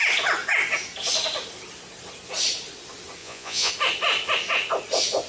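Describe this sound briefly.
Owls calling.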